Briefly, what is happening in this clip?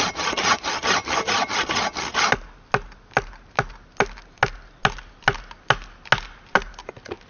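Folding pruning saw cutting through a wooden branch in rapid back-and-forth strokes that grow louder.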